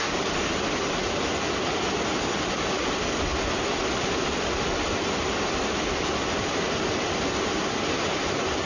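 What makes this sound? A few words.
stream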